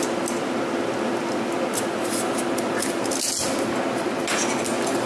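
Plastic shrink-wrap on a cardboard box being cut at a corner with a small blade and then peeled: scattered light clicks and crinkles, with one sharp crackle of the film about three seconds in.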